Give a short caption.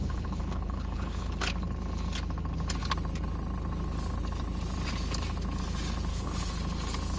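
Steady low hum of a parked car idling, heard from inside the cabin.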